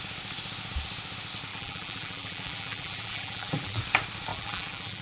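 Chicken strips with onion and spices sizzling in oil in a nonstick wok, a steady frying hiss, with a few spatula scrapes a little past halfway as the pieces are stirred. This is the bhuna stage, the chicken being dry-fried with its masala.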